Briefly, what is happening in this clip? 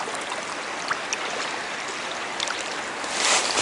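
Wind-driven river water lapping and splashing at the shore, with wind on the microphone.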